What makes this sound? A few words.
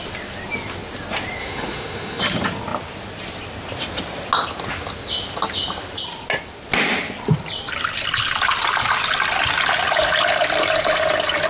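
coconut cracking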